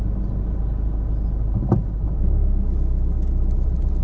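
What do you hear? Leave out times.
A car driving, a steady low rumble of engine and road noise.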